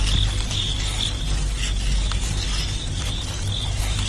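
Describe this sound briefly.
Crickets chirping steadily.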